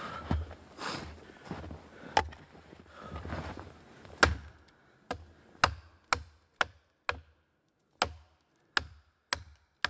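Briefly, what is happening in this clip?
Small hatchet (Hultafors Hultan) chopping wood with sharp, hard strikes.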